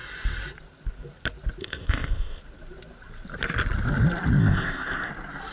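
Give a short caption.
Scuba diver breathing through a regulator underwater.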